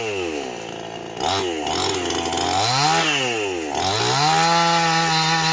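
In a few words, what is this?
chainsaw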